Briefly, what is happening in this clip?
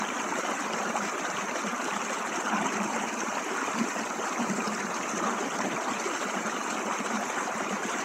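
Small forest stream running steadily, its water trickling with an even, unbroken rush.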